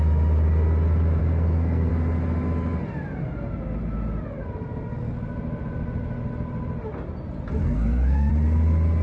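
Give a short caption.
Lonking 7-ton diesel forklift engine running as the truck drives and maneuvers. A high whine rides over the low engine drone and slides in pitch with the revs.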